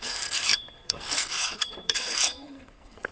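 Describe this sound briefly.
A metal blade being sharpened with a file.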